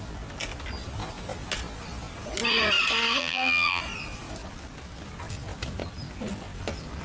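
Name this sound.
rooster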